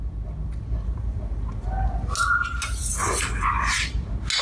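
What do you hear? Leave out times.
A long steel ruler is slid and scraped across a cardboard sheet and laid down along its edge.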